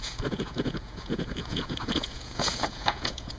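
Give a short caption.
Pen writing on lined notebook paper: quick, soft scratchy strokes.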